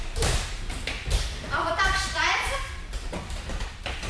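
Repeated soft thuds and slaps of light balls being tossed and caught by several children on judo mats, with a brief voice calling out about two seconds in.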